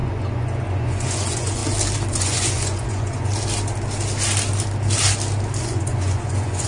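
Clear plastic wrapper around a soft cream bun crinkling and rustling in irregular bursts as the bun is handled, strongest about two and a half and five seconds in, with quiet chewing, over a steady low hum.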